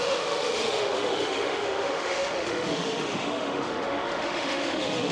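Several Super Late Model stock cars' V8 engines at racing speed, overlapping in a steady drone whose pitch sinks slowly as the pack goes through the turn.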